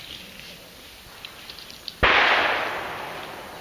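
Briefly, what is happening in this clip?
Shotgun shots at a sporting clays course, each with a long echoing tail.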